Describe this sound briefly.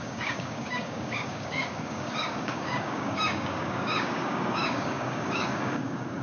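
Outdoor ambience with a steady high hiss and many short, repeated bird chirps.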